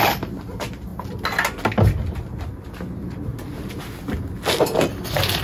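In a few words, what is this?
handling clatter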